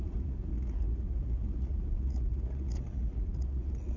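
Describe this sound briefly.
Car interior driving noise on a snow-packed road.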